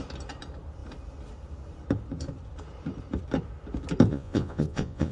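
Small metal clicks and taps of a bolt being worked by hand into a freshly drilled hole in the floor pan, sparse at first and busier and louder from about one and a half seconds in.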